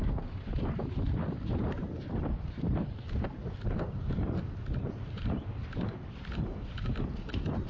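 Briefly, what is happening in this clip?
A horse's hoofbeats and tack noise while ridden over a soft, wet track, with wind rumbling on the microphone.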